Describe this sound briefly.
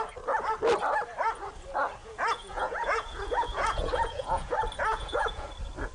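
Turkish shepherd (Kangal-type) dogs barking.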